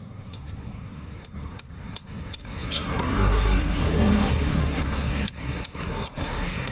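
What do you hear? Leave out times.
Snail shells being cracked open with a sickle on a brick: repeated short sharp knocks and crunches of breaking shell. Motor vehicles pass a few times, their engines swelling and fading under the knocking.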